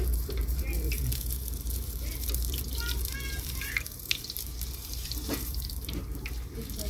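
Stuffed flatbread pastries frying in hot oil in a wok over a wood fire: a steady sizzle with small crackles, and tongs turning the pastries.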